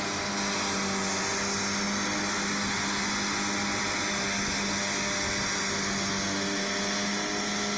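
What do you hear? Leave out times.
Tractor engine running under steady load while a rear-mounted Pre-Chop straw chopper shreds stubble and sprays the chopped straw out, a steady machine hum with a rushing hiss on top.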